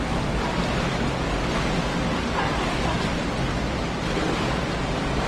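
Steady rushing of a fast-flowing river over rocks.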